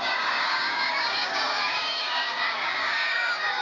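Large crowd of children shouting together: many voices held in one long call that cuts off abruptly near the end.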